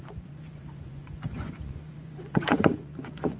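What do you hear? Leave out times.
Water sloshing and splashing as a man wades waist-deep through swamp water, pushing a narrow wooden boat.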